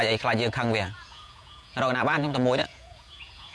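A man speaking in a low voice, two short phrases with a pause between: only speech.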